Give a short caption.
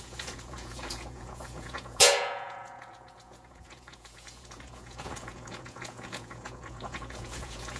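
Seafood boil simmering in a wide pan on the stove, its sauce bubbling and crackling faintly over a steady low hum.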